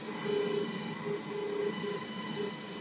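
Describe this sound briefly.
Morse code on the long-wave band from an Integral radio receiver's loudspeaker: a single tone keyed on and off in dots and dashes over static hiss and faint steady whistles. It is either a receiver glitch or a radio navigation beacon, as the listener suspects.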